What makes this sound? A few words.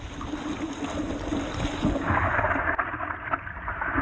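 wind and water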